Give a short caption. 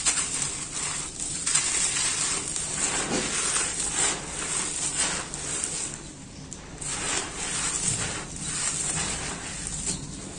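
Hands crushing and crumbling dry red dirt chunks.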